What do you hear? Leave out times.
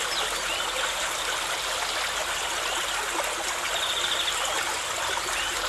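Water cascading over rocks: a steady rush of a small waterfall and stream.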